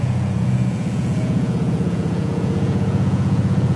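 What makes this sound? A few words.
engine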